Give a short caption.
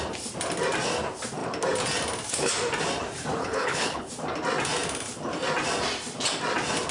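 Antique horizontal stationary gas engine with big flywheels running slowly, a steady series of sharp metallic knocks and clanks from its firing and valve gear.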